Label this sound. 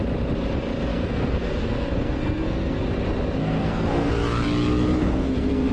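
motorcycle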